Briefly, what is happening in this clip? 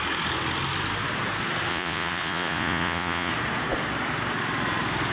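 Road traffic passing close by.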